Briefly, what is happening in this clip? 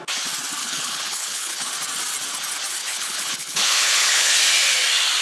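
Corded angle grinder started up and running.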